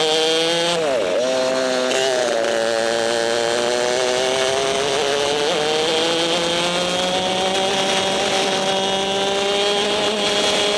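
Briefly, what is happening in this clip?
Onboard sound of a 100cc two-stroke racing kart engine at high revs.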